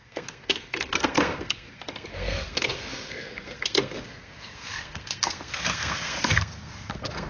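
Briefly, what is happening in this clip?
Kitchen clatter: scattered, irregular clicks and knocks of utensils and cookware, with a few dull thuds.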